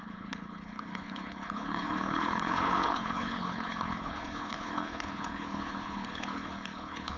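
Jawa 42 motorcycle's single-cylinder engine running under way: the engine note climbs for about two seconds, drops abruptly about two and a half seconds in, then holds steady. Scattered sharp ticks run through it.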